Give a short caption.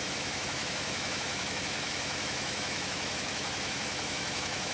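Large sawmill log band saw running, a loud steady mechanical noise.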